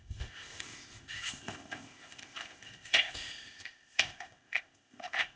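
Scattered plastic and metal clicks and taps from a graphics card being handled and pressed down into a motherboard's expansion slot, with one louder click a little past halfway and a few smaller ones after it.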